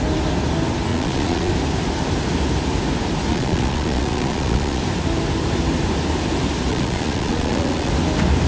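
Waterfall plunging into a rock pool, a steady loud rush of falling water.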